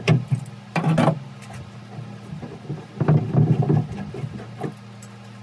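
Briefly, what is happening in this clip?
Tools and wood being handled.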